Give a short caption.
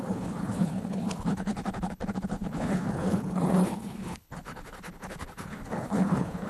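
Long fingernails scratching fast and hard on a microphone's foam sponge cover, a dense rough scratching with a deep rumble, broken by a few brief pauses.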